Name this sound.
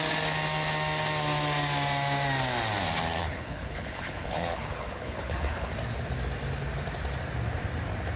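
cutoff saw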